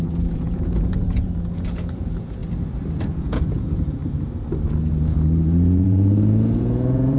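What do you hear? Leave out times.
Nissan 350Z's V6 through a Tomei titanium cat-back exhaust, heard from inside the car with the windows down: it pulls up through the revs in long rising sweeps, drops in pitch at each upshift, and settles into a steady drone while cruising.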